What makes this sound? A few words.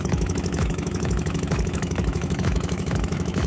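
boat engine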